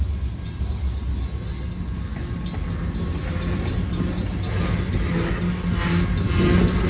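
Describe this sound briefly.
Freight cars of a Great Lakes Central Railroad train rolling past close by: a steady rumble of steel wheels on rail.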